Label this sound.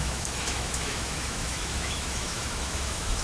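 rain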